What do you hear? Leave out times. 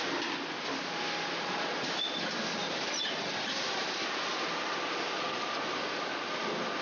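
Produce packing line running: conveyors and a punnet-clipping flow-wrap packing machine give a steady mechanical din, with frequent irregular clicks and clacks.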